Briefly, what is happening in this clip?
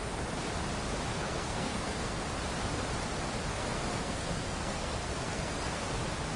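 Water pouring over the partly frozen Keila Waterfall, a steady, even rush with no change in level. Faint voices come through now and then.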